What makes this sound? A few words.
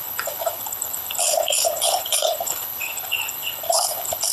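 screwdriver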